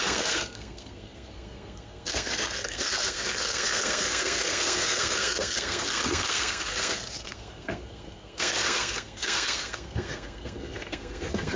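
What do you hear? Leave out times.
Tissue wrapping paper crinkling and rustling as hands pull it out of a shoebox, in bursts.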